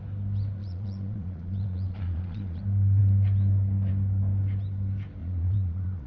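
Small birds chirping in short, quick, high notes, many times over, above a steady low mechanical hum that swells and dips.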